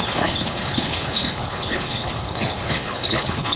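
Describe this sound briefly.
Boxer dogs running and scuffling across the yard, their footfalls making irregular soft knocks.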